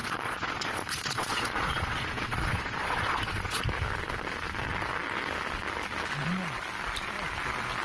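Light rain falling steadily on a waterlogged field, with crackles, rustles and small splashes as hands grope through muddy water and dry rice stubble.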